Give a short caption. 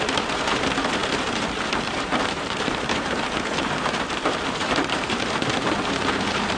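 Steady rain: a continuous, even hiss of falling rain with many small drop ticks.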